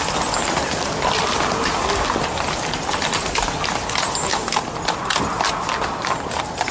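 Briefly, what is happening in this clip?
Horse hooves clopping on stone paving.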